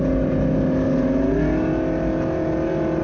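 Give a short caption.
Dirt-track super stock race truck's engine heard from inside the cab, running hard under racing throttle. Its note sags and climbs back again and again as the driver lifts and gets back on the gas, holding steady through longer stretches.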